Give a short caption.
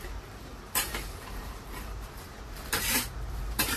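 Flat metal scraper scraping and knocking on a metal slab as it works a spread of coloured candy syrup: a series of sharp scrapes at uneven intervals.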